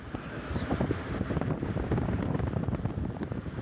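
Wind rushing and buffeting over a phone microphone aboard a moving river boat, over a steady low rumble from the boat under way.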